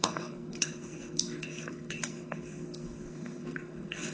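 A baby chewing and smacking on a mouthful of soft durian: faint, wet mouth clicks at irregular intervals.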